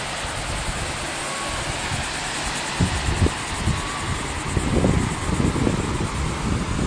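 Wind buffeting the microphone in irregular low rumbling gusts, stronger in the second half, over a steady hiss of ocean surf.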